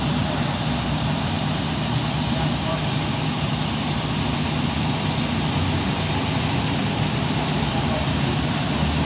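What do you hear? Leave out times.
Steady low hum of an idling vehicle engine, unchanging throughout.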